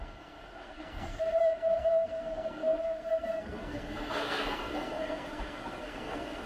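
Subway train sounding, with a steady high note held for about two seconds starting a second in, then a brief burst of noise about four seconds in, followed by the train's steady running sound.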